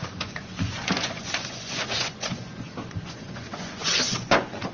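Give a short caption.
Paper rustling and small clicks from bid envelopes and documents being handled at a table.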